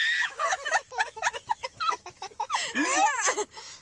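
People shrieking and squealing playfully in a car: a high squeal at the start, choppy yelps, then a run of rising-and-falling cries about three seconds in.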